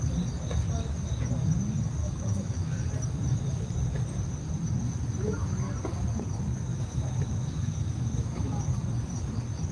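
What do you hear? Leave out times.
Insects calling in a steady high-pitched chorus.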